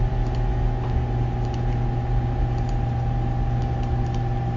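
Steady machine hum with several held tones, with faint scattered clicks of computer typing and a short knock about four and a half seconds in.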